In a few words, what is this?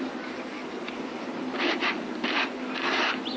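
scraping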